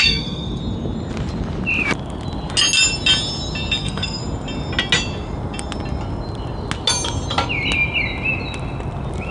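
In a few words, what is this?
metal hooks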